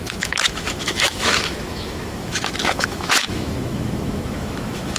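Plastic lid being peeled off a Lotte Yukimi Daifuku ice cream tray: a run of sharp crackles and snaps in two clusters, the loudest snap about three seconds in.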